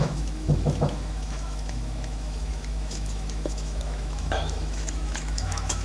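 Scattered small clicks and taps from a smartphone's plastic frame being handled and turned over in the hands, over a steady low hum.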